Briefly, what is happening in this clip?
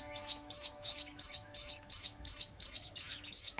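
Ducklings peeping.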